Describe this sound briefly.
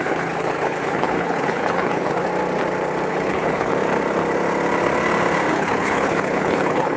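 Go-kart engine running under racing throttle, its pitch slowly rising and falling as the kart speeds up and slows through the corners.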